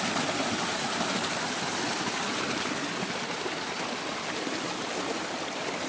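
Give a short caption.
Mountain stream cascading down a narrow channel between granite boulders.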